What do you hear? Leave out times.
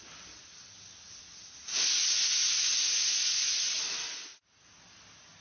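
Stainless-steel pressure cooker venting steam.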